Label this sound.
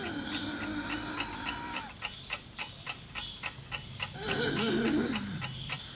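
clock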